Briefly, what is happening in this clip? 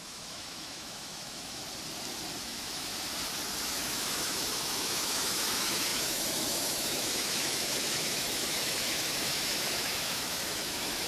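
River water rushing and churning through an open weir sluice gate.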